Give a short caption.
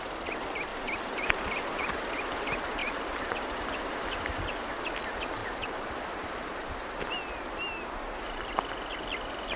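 Strong wind through forest trees, a steady rushing hiss of leaves.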